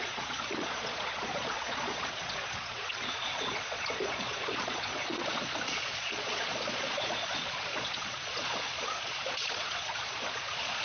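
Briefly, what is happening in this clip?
Steady rush of river water around a small boat.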